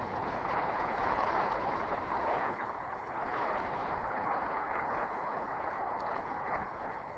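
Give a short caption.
Steady rushing noise of a road bike riding on a dirt and gravel road: tyres rolling over gravel and air rushing past the camera microphone, with a few faint small clicks. It slowly gets quieter.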